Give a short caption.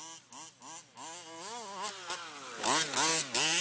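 Small two-stroke petrol engine of a large-scale RC buggy, revved up and down over and over as it is driven.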